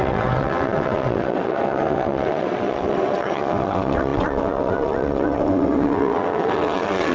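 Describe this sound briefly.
High-revving outboard engine of a tunnel-hull race boat running at speed, its pitch falling and rising several times as it passes and turns.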